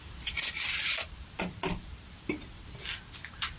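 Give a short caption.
Handling sounds of measuring tools on a wooden tabletop: a brief scraping rush and sharp clicks and knocks as a tape measure is cleared away and a ruler is laid down.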